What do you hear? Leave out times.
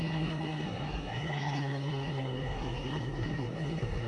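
Semi truck's diesel engine driving under way, its note rising and falling in steps through gear changes.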